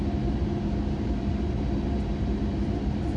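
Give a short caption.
Steady cabin rumble inside an Airbus A320neo, from engine and airflow noise.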